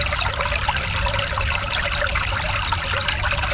The Ry de Beaurieux is a small stream flowing behind the houses. Access to this river is difficult.